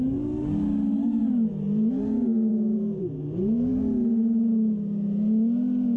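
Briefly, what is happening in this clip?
A loud sustained tone with many overtones, wavering and sliding up and down in pitch, with a few sharp dips.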